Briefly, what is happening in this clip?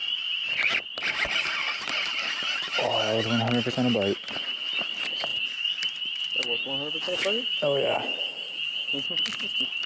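A continuous high-pitched chorus of frogs calling.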